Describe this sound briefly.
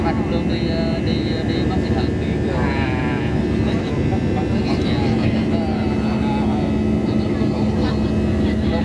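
Steady noise of a jet airliner's engines and rushing air heard inside the passenger cabin during the climb after takeoff.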